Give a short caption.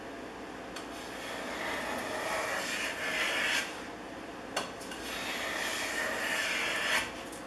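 A Stanley No. 130 double-end block plane cutting shavings from the edge of a wooden board in three long, slow passes, with a sharp click between the first two.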